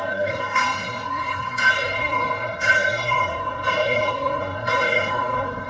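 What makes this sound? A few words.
church bell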